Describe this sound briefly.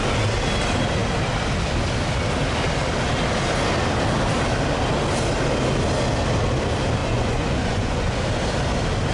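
Double-stack intermodal container train rolling past: a steady rumble and clatter of steel wheels on rail from the passing container cars, with faint wheel squeals now and then.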